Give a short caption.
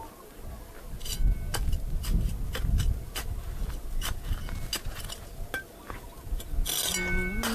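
A metal hand trowel digging into stony soil, with repeated sharp clinks and scrapes as the blade strikes rocks and gravel.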